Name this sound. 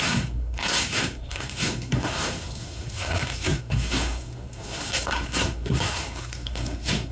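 slime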